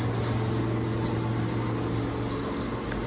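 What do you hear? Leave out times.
Steady low machine hum with a droning tone and fainter overtones, unchanging throughout, heard in a small vaulted room.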